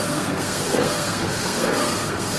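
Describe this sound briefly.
Epson-based A4 flatbed inkjet printer printing onto a T-shirt.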